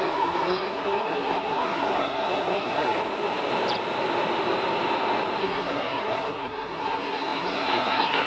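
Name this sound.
jet engine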